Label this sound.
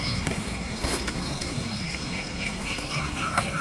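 traffic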